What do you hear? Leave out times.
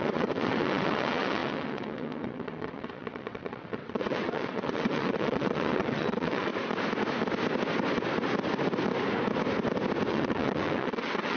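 Fireworks display.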